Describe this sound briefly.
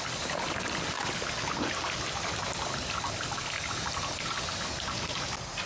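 Water trickling and pouring along a split-bamboo channel, with irregular sharp clicks and rattles of snail shells being picked up and set down on a banana leaf.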